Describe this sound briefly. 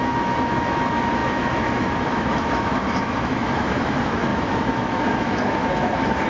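Hankyu 8000 series electric train running at speed: a steady rumble of wheels on the track, with a high whine from the electric drive that slowly falls in pitch.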